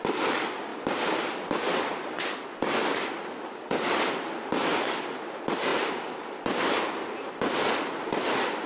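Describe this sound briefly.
Primed Pyrotechnics Glittering Prize single-ignition firework barrage cake firing.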